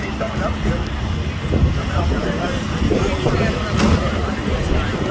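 Low, steady vehicle engine rumble under indistinct chatter from people nearby, with one brief sharp knock about four seconds in.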